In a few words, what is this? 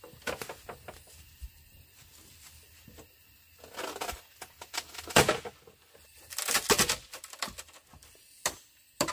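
wood knocking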